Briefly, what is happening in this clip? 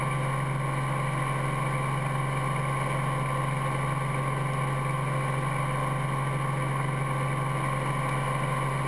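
Helicopter engine and main rotor running at a steady drone with a strong low hum, picked up close by a camera mounted on the outside of the fuselage beside the skid.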